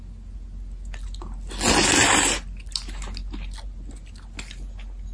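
One short slurp of mozuku seaweed and somen noodles in broth, about two seconds in, with faint clicks of chopsticks and bowl before and after it.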